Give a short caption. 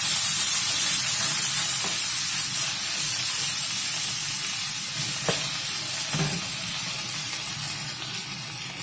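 Chicken pieces sizzling in hot oil in an iron wok as they are stir-fried, with a few short knocks of the spatula against the wok.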